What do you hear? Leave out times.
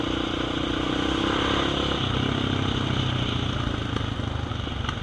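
Quad bike (ATV) engine running under way.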